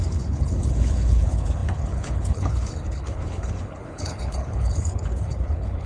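Wind buffeting the microphone as a heavy, uneven low rumble, with faint scattered light clicks and jingles over it.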